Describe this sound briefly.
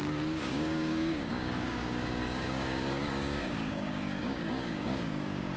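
Dirt bike engine revving hard and shifting through the gears, its pitch climbing and dropping again several times.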